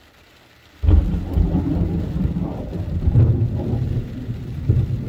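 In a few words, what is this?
thunder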